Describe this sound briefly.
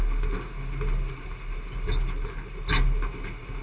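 Jeep driving over a rocky dirt track, picked up by a camera mounted at the front: a steady low rumble of engine and tyres on gravel.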